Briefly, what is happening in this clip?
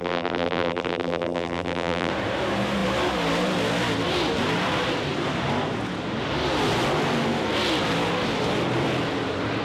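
Several dirt-track stock cars running laps on a dirt oval, their engines blending into one continuous loud drone whose pitch keeps rising and falling as they go around.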